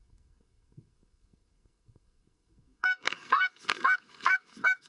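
Hand-blown goose call sounding a quick run of about eight loud honks and clucks, each note breaking sharply in pitch. It starts about two and a half seconds in, after a near-quiet stretch.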